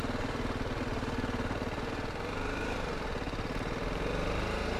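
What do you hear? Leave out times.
BMW G310GS single-cylinder engine running in low gear down a steep sandy dirt track, its revs rising and falling.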